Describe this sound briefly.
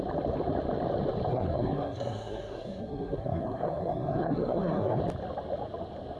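Slow, regular breathing heard through water, with gurgling bubbles.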